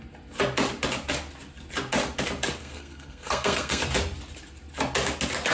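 A deck of tarot cards being handled: irregular light clicks and taps of the cards in several short clusters.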